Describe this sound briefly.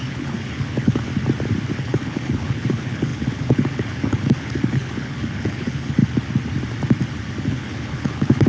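Rain falling on the nest webcam: many irregular taps of drops hitting the camera and microphone, some louder than others, over a steady low background of rain.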